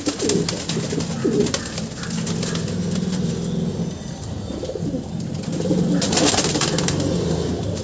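Fancy pigeons in a wire-mesh loft cooing steadily, with scattered wing flaps and scuffling. A louder flurry of wing claps and clatter comes about six seconds in.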